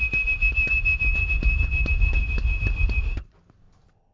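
Beatboxers imitating a passing train with their mouths: a steady high whistle over a low rumble, with a clicking rhythm of about four clicks a second. It cuts off suddenly about three seconds in.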